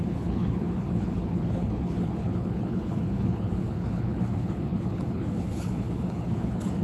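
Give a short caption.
Passenger train running past with a steady, loud rumble, and a few sharp clicks.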